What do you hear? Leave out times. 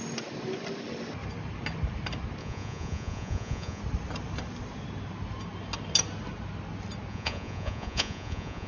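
Scattered light metallic clicks and taps as a long bolt is worked out of a motorcycle engine's side casing by hand.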